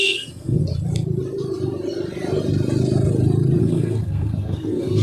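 Motorcycle engine and road noise heard from the rider's seat, pulling away and building in loudness over the first few seconds. A vehicle horn sounds at the very start and again near the end.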